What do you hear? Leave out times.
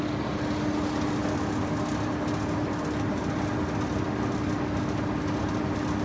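2002 Bandit Beast 3680 horizontal grinder running, its diesel engine and grinding drum making a loud, steady machine noise with a constant droning hum.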